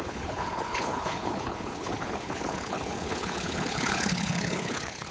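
Rumble and clatter of a moving passenger train heard from an open coach door. About three and a half seconds in, the low engine hum of a passing diesel locomotive swells and fades.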